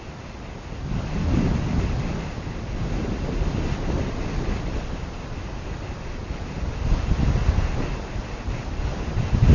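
Wind buffeting the microphone of a camera on a low-flying RC plane. It is a low rushing rumble that swells about a second in and again near the end.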